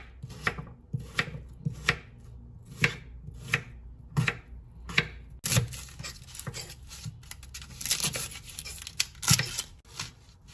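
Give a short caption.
Kitchen knife chopping chayote on a bamboo cutting board.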